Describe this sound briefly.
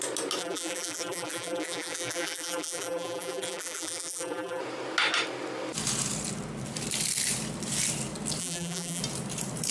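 A spoon clicking and scraping against a bowl in quick runs of ticks as a thick yogurt mix is scooped out.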